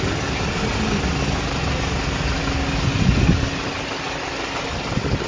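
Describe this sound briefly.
Kia Bongo III wrecker truck's engine idling steadily.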